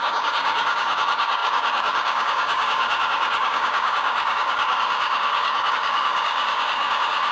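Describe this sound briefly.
Onboard sound system of an MTH HO scale 2-8-8-4 Yellowstone steam locomotive model playing fast, even steam chuffing through its small speaker, with little bass.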